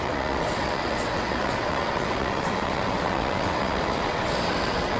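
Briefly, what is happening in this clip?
Class 166 Networker Turbo diesel multiple unit drawing into a platform and slowing, its underfloor diesel engines and wheels giving a steady running noise with a quick, regular high ticking.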